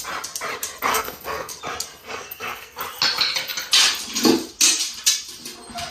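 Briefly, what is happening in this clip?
A dog barking and whimpering, with rapid clicking throughout.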